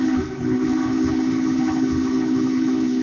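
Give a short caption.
Steam locomotive 1309, a C&O 2-6-6-2 Mallet, working hard up a grade with loud chuffing exhaust and hissing steam.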